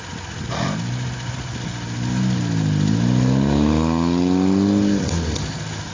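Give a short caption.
Small hatchback car engines idling and being blipped as the cars pull out. There are a few short revs.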